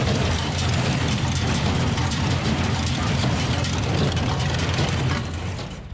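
New Holland small square baler working in hay: the pickup tines and drive clatter steadily over the low, even hum of the tractor engine pulling it. The noise falls away shortly before the end.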